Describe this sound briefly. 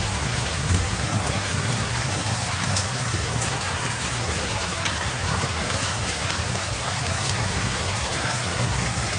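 Steady rain falling.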